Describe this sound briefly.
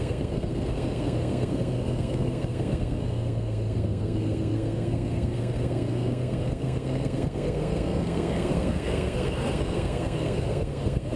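Subaru WRX STI's turbocharged flat-four engine heard from inside the car on an autocross run, its pitch rising and falling as the driver works the throttle between cones.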